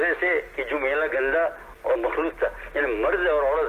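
Only speech: a man preaching in Urdu and quoting Arabic Quran verses.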